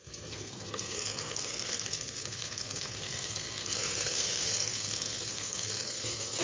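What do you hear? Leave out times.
Hot oil crackling with mustard seeds, shallots and curry leaves while a wooden spoon stirs and scrapes a steel pot, with many small clicks.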